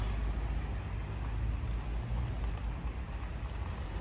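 Street ambience: a steady low rumble of traffic with an even wash of noise.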